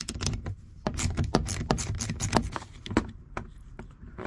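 Irregular clicks and metal clinks as the 11 mm nuts on a Wilson metal CB antenna mount bracket are loosened with a small ratchet and the bracket's plates and bolts are handled.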